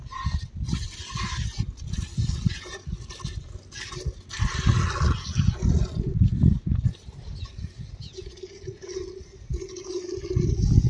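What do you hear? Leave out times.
Milk squirting in repeated spurts into a plastic jug as a cow is milked by hand.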